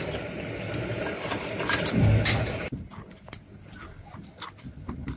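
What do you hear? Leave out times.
Charcoal disc held in a gas burner flame with metal tongs, hissing and crackling as it catches.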